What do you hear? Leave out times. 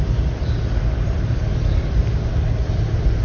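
Steady low outdoor rumble with no clear events.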